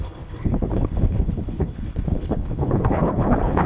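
Wind buffeting the phone's microphone, rising sharply about half a second in and staying strong with irregular gusts.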